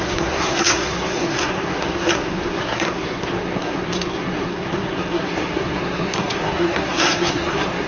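Close-up chewing of a mouthful of chickpeas dressed with mayonnaise, with scattered short wet clicks and smacks, over a steady low hum.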